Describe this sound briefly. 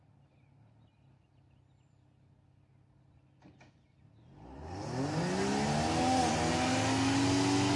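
Chevrolet TrailBlazer's engine idling quietly.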